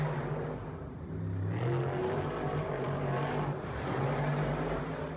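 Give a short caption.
Two monster trucks' supercharged V8 engines racing around the circuit at full throttle, the engine note rising and falling with the throttle.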